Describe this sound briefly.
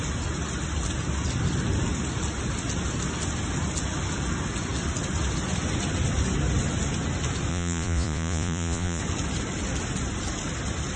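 Heavy rain pouring steadily, a dense hiss with a low rumble underneath.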